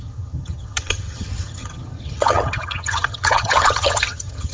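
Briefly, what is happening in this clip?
A hand sloshing and splashing in a plastic tub of water, dipping a plastic toy animal.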